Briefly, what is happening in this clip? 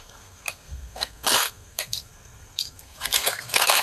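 Small plastic bag crinkling as gold sequins are shaken out of it, with light scattered clicks.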